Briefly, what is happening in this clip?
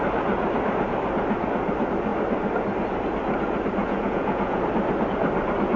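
Steam-hauled passenger train running along the track, its coaches' wheels on the rails giving a steady, even running noise.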